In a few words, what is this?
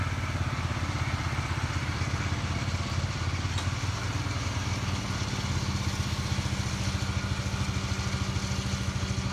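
ATV engine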